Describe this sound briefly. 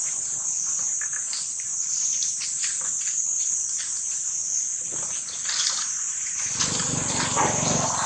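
A steady high-pitched drone of insects in the trees, with a few light clicks.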